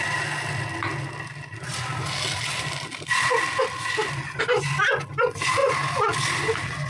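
Steady hiss of sizzling in a paniyaram (appe) pan on a gas stove at medium heat, with a run of short chirping sounds from about halfway in until near the end.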